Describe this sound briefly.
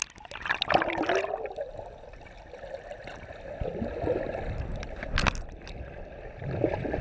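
Water gurgling and sloshing around a camera held underwater while snorkeling, with bursts of bubbles and splashing.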